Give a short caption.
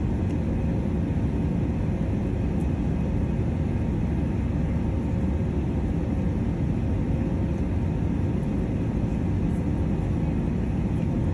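Airbus A319-112 cabin noise heard from a seat over the wing during the climb after takeoff: the CFM56 turbofans and the airflow make a loud, steady roar, with a faint hum held on a few fixed pitches.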